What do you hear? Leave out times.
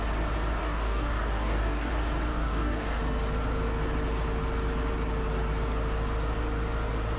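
UTB Universal 650 tractor's four-cylinder diesel running steadily and loudly under load, pulling a disc harrow, heard from inside the cab.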